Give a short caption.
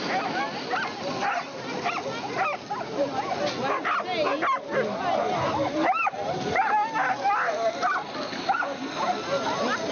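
Many harnessed sled dogs (huskies) barking, yipping and whining without a break, with calls from several dogs overlapping. This is the excited din of teams held back at a race start.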